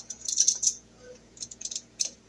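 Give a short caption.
Needle-nose pliers clicking and ticking against a bare copper ground wire and the switch's metal yoke, in faint irregular clicks, as the wire is bent into a loop around the switch's green ground screw.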